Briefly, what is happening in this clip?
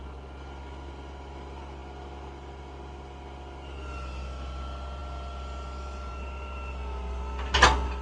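Hydraulic excavators' diesel engines running steadily.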